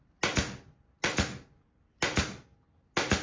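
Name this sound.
nail gun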